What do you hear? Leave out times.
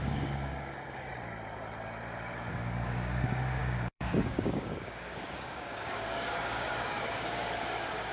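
Kubota farm tractor's diesel engine running steadily.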